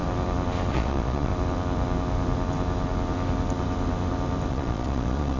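Steady background hum and hiss with no distinct events: the electrical noise floor of the narration recording.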